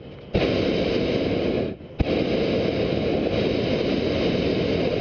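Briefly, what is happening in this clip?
Hot air balloon's propane burner firing in four loud blasts with brief gaps between them.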